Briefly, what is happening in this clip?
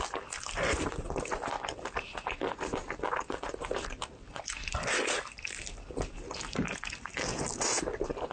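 Close-miked chewing and biting of glazed cola chicken wings.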